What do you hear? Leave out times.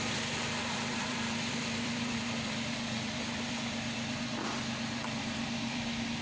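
2005 Toyota Tacoma's 4.0-litre V6 idling, a steady hum.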